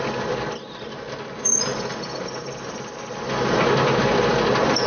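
Drill press boring a hole through a small wooden spacer: a high-pitched squeal that wavers and glides in pitch over the rasp of the bit cutting. The cutting noise grows heavier from about halfway through.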